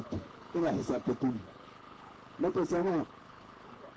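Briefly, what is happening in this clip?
A man speaking loudly in Somali into a microphone, in four short phrases separated by pauses.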